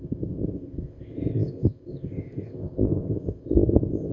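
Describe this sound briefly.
Wind buffeting the microphone in uneven gusts.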